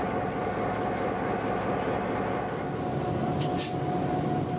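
EMD GP9 diesel-electric locomotive running steadily, its 16-cylinder 567 engine's rumble carrying a steady whine. A brief hiss sounds a little past three and a half seconds in.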